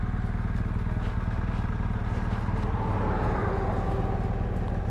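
BMW R1200GS Adventure's boxer-twin engine idling with a steady low pulse. A broader swell of noise rises and fades about three to four seconds in.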